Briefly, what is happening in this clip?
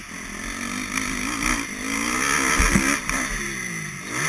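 Motocross bike engine ridden hard around a dirt track, its pitch rising again and again through the gears on the straights and dropping off into the corners.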